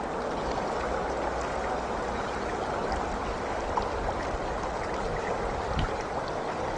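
Shallow creek water rushing steadily over rocks, with one sharp click just after the start.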